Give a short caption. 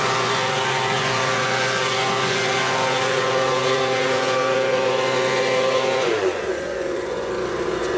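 Poulan Pro 200 MPH handheld leaf blower's two-stroke engine running steadily while blowing, now running well with its loose cylinder head re-tightened and a fresh spark plug.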